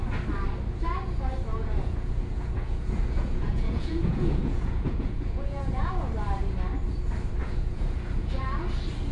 Jiaosi Township, Yilan County - Local Train
from Yilan Station to Jiaoxi Station, Binaural recordings, Zoom H4n+ Soundman OKM II
7 November 2013, ~14:00